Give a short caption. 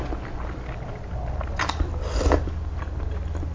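A person eating Thai boat noodles close to the microphone: slurping noodles and chewing, with scattered louder slurps.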